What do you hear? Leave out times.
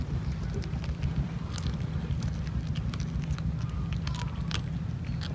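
A cat chewing and crunching raw fish, with irregular sharp clicks and crunches over a steady low rumble.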